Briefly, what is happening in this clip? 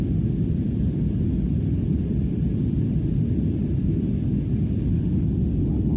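Steady low roar of cabin noise inside an Airbus airliner in flight, from its jet engines and the airflow over the fuselage, even and unchanging.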